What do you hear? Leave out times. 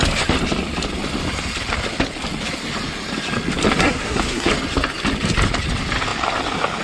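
Mountain bike riding fast down a rocky dirt trail: steady tyre rumble on dirt and rock, with frequent knocks and rattles from the bike as it hits rocks and roots.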